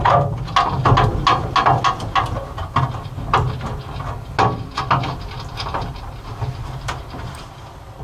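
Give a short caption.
Small metal lock and latch parts clicking and clinking as a captive-key mailbox lock and its latch are fitted into a parcel-box door by hand and with pliers.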